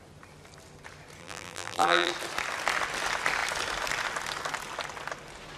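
Large audience applauding, starting about one and a half seconds in and holding steady until it eases off near the end.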